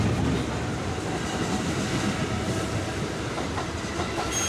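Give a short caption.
R46 subway train pulling out of the station.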